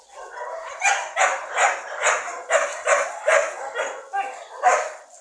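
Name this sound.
dogs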